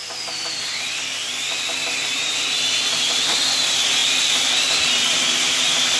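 Syma X5C-1 toy quadcopter's small motors and propellers spinning up while it floats on water, a high whine that climbs over the first two seconds and then wavers, over a rushing hiss that grows steadily louder.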